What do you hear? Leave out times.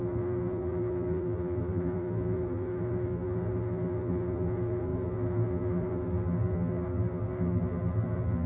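A car's badly worn wheel bearing in its final stage, just before replacement, heard from inside the cabin while driving: loud road noise carrying a steady drone of several tones.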